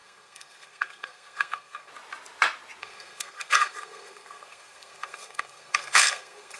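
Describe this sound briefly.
Plastic housing and bracket of a wireless outdoor PIR motion sensor being handled and fitted together.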